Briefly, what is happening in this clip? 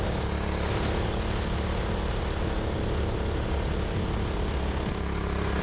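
Racing kart's small engine running hard, heard on board, its pitch dipping and rising a little as the kart slows for corners and accelerates out of them.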